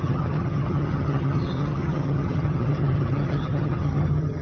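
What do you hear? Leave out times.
Long-arm excavator's diesel engine running, heard from inside the cab.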